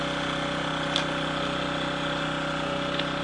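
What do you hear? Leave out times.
A motor running steadily at an even idle.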